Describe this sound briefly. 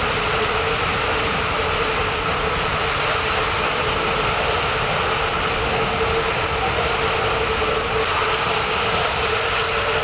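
Natural gas escaping under pressure from a ruptured valve and burning as a jet of flame: a loud, steady rushing hiss with a steady tone under it.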